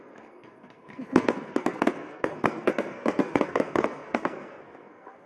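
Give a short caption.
Aerial fireworks display.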